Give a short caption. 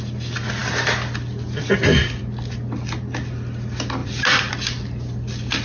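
Scattered clicks and knocks of a folding fat-tire electric bike's frame and handlebar being handled and moved, over a steady low hum.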